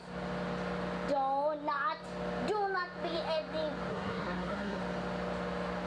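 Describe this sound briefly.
A steady mechanical hum runs throughout.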